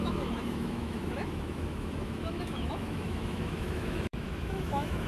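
Road traffic on a busy city street: a steady rumble of passing cars and motorbikes, broken off for an instant about four and a half seconds in.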